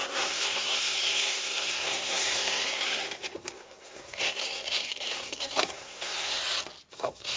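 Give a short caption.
Scissors cutting through a long sheet of thin paper along a metal ruler: long continuous cuts with a steady rasping hiss, broken by a few short pauses.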